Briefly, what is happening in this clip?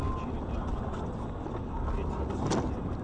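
Dashcam audio from inside a moving car's cabin: a loud low rumble of engine and road noise.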